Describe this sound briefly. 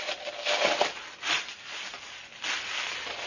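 Paper wrapping crinkling and rustling in irregular bursts as it is pulled off and crumpled away from a newly unboxed wine glass.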